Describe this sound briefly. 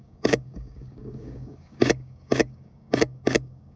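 Sony A7 III shutter firing single frames, about twenty sharp clicks at irregular intervals, several in quick pairs, over a steady low hum.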